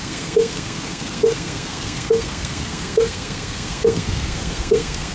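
Wooden fish (mu yu) struck in a slow, even beat: six short knocks of the same pitch, a little under a second apart, over a steady patter of rain.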